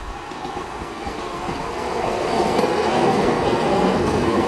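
Siemens Avanto tram-train running past on the rails, its wheel-on-rail running noise swelling from about two seconds in as it comes close and passes directly below.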